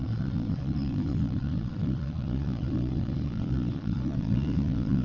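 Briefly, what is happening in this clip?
Steady low rumble of a moving vehicle on the road.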